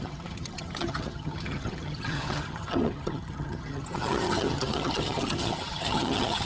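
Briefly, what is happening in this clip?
Steady rush of wind on the microphone, with scattered sharp knocks and clicks from handling a fish landing net and fishing pliers against the boat.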